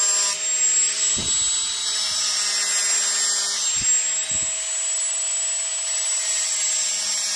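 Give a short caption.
Angle grinder switched on.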